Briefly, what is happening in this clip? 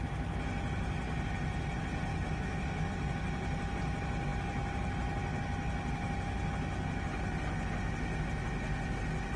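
Twin-engine Bell 230 helicopter in flight: its rotor and turboshaft engines run at a loud, steady level, a constant low rumble under a steady high whine.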